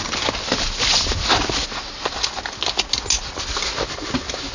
Packing a pillow in a backpack
Packing, Pillow, Backpack